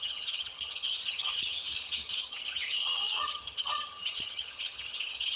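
A mixed flock of red-winged blackbirds, common grackles and European starlings chattering and calling at a feeder, with short clicks and taps throughout. A few lower, honk-like calls come about two and a half seconds in, again near four, and once more near the end.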